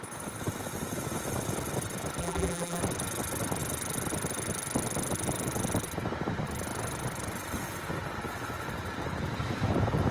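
Metal lathe turning an aluminium piston blank, the cutting tool taking a cut at its open end: a steady machine hum under a dense crackle of the cut, with a high steady whine. It grows louder shortly before the end, then cuts off sharply.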